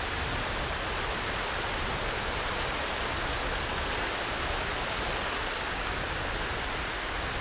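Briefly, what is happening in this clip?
Steady rush of falling water from an outdoor fountain, an even hiss with no breaks.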